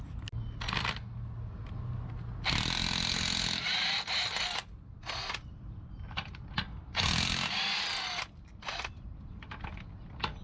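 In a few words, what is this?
impact wrench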